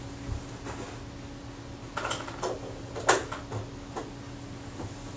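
A few faint clicks and light knocks of small tools or parts being handled on a workbench, the sharpest about three seconds in, over a faint steady hum.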